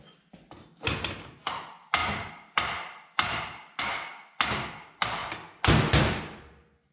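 Mallet blows on a metal part of a Bridgeport vari-speed head: a few light taps, then about ten hard strikes roughly two a second, each ringing briefly, the last ones loudest. The blows knock a worn bearing out of the part.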